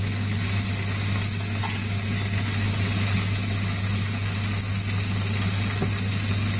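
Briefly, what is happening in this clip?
Steak and sliced onions sizzling steadily as they fry in oil in a cast-iron grill pan.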